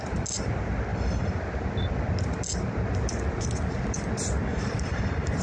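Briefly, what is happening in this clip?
EMD diesel locomotives of a CN yard set rumbling steadily as they roll slowly through the yard, with a few brief high-pitched squeaks over the rumble.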